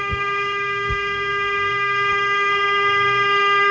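Steady, slightly buzzy test tone from the Ducati RR2050 valve radio's loudspeaker: the audio modulation of a signal generator's test signal, received by the set. The tone slowly grows louder as the intermediate frequency transformers are peaked.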